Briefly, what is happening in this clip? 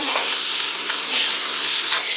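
Bullfrog pieces sizzling in hot oil in a wok, stirred with a metal ladle that scrapes and clicks against the pan.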